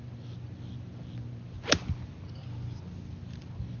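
A golf iron striking a ball off the turf: one sharp crack about two seconds in, with a smaller knock just after it.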